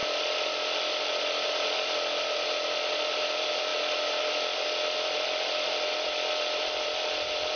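A 775 DC motor driving a 3D-printed external gear pump on thick motor oil, running with a steady whine. It cuts off suddenly near the end, leaving only faint background noise.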